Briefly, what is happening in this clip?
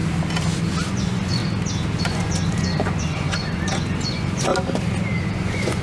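Steel pry bar pulling rusty nails from old boards: a few sharp metal-on-wood knocks and clanks.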